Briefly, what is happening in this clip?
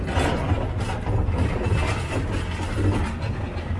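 Narrow-gauge field railway train running along its track: wheels clattering over rail joints and the cars rattling continuously over a steady low drone.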